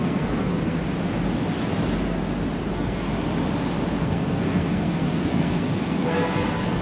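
Steady rain and traffic on a wet city street, an even hiss with a low rumble. About six seconds in, a horn begins to sound faintly.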